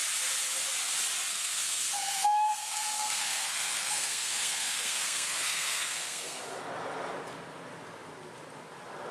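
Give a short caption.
Steam locomotive venting steam close by, a loud steady hiss.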